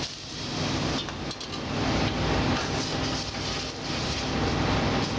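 Prawn stock ladled into a steel pot of hot toasted arborio rice, bubbling and hissing, then a wooden spoon stirring the rice. A few metal clinks of the ladle on the pot come about a second in, over a steady background hum.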